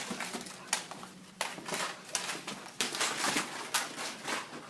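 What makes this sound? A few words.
egg hunt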